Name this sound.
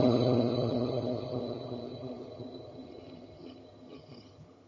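Quran recitation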